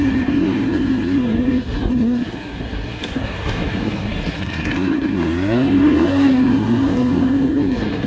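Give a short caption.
Enduro motorcycle engine running hard, its revs rising and falling repeatedly as the throttle opens and shuts.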